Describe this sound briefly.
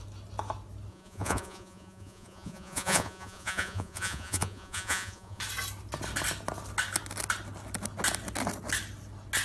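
A kitten playing with a small ball on a tiled floor.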